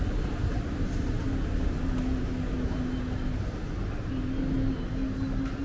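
Steady low rumble of background ambience with a steady hum running through it, which drops out briefly about four seconds in.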